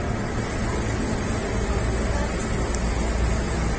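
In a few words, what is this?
electric train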